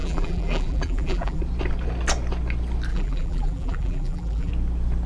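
A person chewing a mouthful of puffed cinnamon corn snacks (Cheetos Sweetos): faint, irregular soft crunches, with one sharper crunch about two seconds in.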